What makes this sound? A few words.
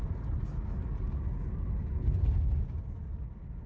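car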